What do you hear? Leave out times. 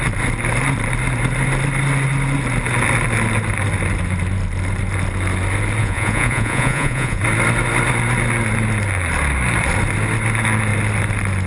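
Motocross bike engine running hard around a dirt track, heard from a camera mounted on the bike.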